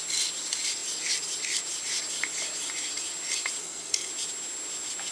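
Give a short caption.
Screwdriver turning a small screw against a nut held in pliers on a Stanley No. 113 compass plane part, making light, irregular metal scraping and rubbing with scattered sharp clicks.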